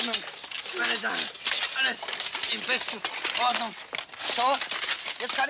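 Short wordless vocal sounds, rising and falling in pitch, amid a run of clicks and knocks.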